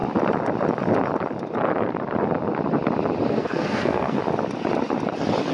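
Steady rush of wind over the microphone of a bicycle-mounted camera while riding, mixed with road and traffic noise.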